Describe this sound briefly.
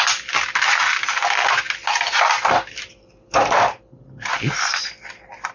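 Clear plastic blister packaging of a trading-card collection box crinkling and crackling as it is pried open by hand. It comes in two long stretches with a few sharp plastic clicks between and after them.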